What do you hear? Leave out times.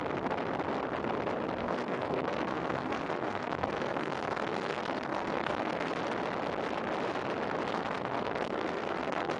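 Steady rush of wind across the microphone with road and running noise from a fire engine driving at speed.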